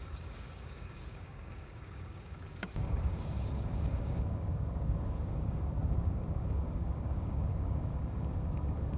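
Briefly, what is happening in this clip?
Yeongnam TL350 motorhome driving on a highway, heard from inside the cab.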